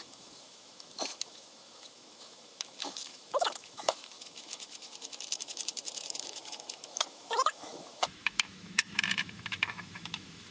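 Small hand ratchet clicking in quick runs while loosening bolts on a Jaguar XJR's supercharger intake, with scattered clinks of the tool against metal. A low steady rumble comes in about two-thirds through.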